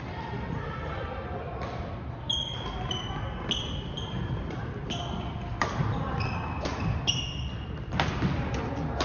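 Badminton rally: sharp racket strikes on the shuttlecock every second or so, starting about two and a half seconds in, mixed with short high squeaks of court shoes on the sports-hall floor.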